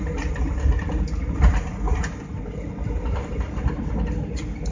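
Jet airliner cabin noise as the plane rolls along the runway after landing: a steady low rumble of engines and wheels, with a few sharp rattles and knocks, the loudest about one and a half seconds in.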